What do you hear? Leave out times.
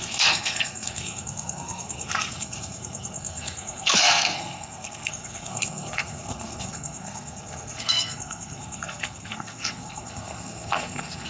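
Manual spring-loaded nail gun firing nails through a steel angle bracket into a concrete floor: several sharp, snapping shots at uneven intervals, with lighter clicks and knocks between them.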